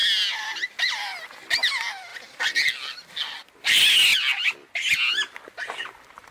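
Hamadryas baboons screaming in a series of shrill, falling screeches, several bouts with short breaks between them, loudest about three and a half seconds in: the calls of a tense squabble within the troop.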